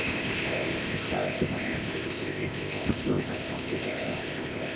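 Steady airport ambience of distant aircraft engines running: an even rumble and hiss with faint steady tones over it.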